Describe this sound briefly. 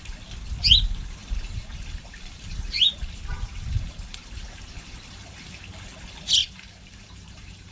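Sparrows chirping.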